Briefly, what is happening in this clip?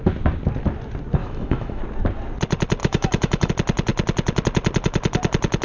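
Paintball markers firing: scattered single shots.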